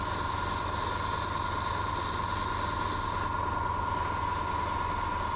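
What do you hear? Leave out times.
Airbrush spraying paint.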